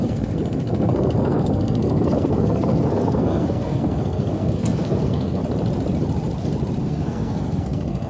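Steady low rumble of a ferry's engines, mixed with rushing noise, slightly louder in the first half.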